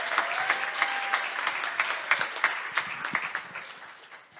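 Congregation applauding, the clapping dying away near the end. A thin steady tone sounds over it for about the first second and a half.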